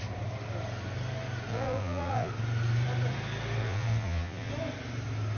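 Background voices over a steady low hum, with no clear chopping or cutting sounds.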